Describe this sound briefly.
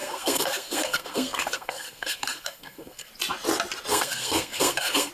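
Close-up eating sounds: a whole braised chicken being torn apart by hand, with chewing, and chopsticks scraping against a plate, heard as many short clicks and rubbing noises.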